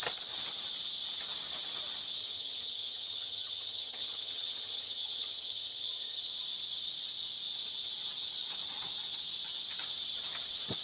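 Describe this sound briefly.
Steady, high-pitched chorus of insects, unbroken throughout, with faint rustles and clicks of split bamboo strips being woven into a basket.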